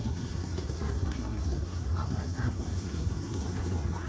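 Car driving slowly, heard from inside the cabin: a steady low rumble of engine and tyres on the snowy road.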